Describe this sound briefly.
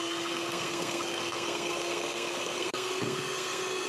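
Miyako electric hand mixer running at high speed, its beaters whisking eggs, sugar and cake emulsifier into a pale foam.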